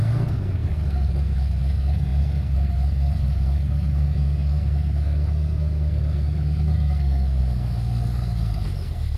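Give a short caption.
Ford XC Falcon's engine running just after start-up, heard from inside the cabin.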